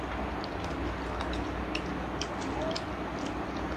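Chewing and lip-smacking of several people eating fried chicken by hand: irregular small wet clicks, several a second, over a steady low hum.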